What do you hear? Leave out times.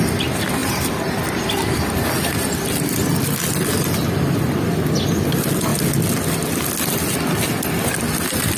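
Leaves, vines and dry grass rustling and crackling as they are handled and moved, with scattered small clicks.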